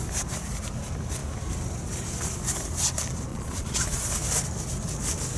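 Fabric rustling in irregular bursts as a deflated Snugpak Butterfly self-inflating pillow is rolled up and pushed into its pouch, louder in the second half.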